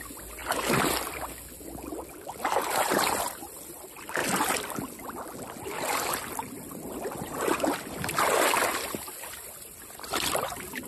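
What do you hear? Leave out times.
Footsteps in high leather boots.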